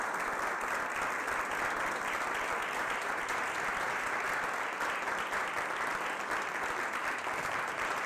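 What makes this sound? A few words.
applause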